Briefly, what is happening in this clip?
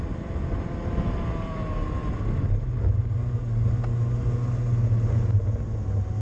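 Cadet kart engine running at racing speed, heard from the kart itself: the revs climb slowly along each straight and drop away as it slows for the corners, several times over.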